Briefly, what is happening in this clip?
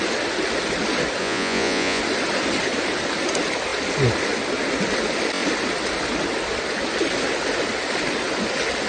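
Steady rushing background noise, with a few faint knocks and scrapes as gloved hands set a metal mole trap into a hole of loose soil.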